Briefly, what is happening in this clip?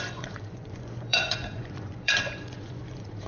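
Metal spoon clinking against a glazed terracotta bowl as chunks of bread and vegetables are stirred in it.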